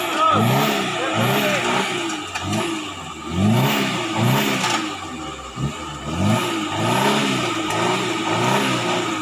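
Suzuki Jimny's engine revving up and down in repeated bursts, about one to two a second, as the 4x4 claws its way up a steep, muddy, rocky climb under load.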